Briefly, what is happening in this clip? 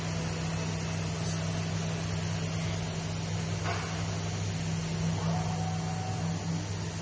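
Masterwood Project 416L CNC machining center running with a steady low hum.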